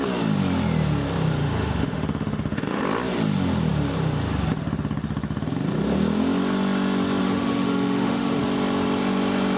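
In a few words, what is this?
scooter exhaust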